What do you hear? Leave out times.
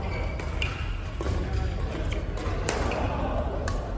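Badminton rally.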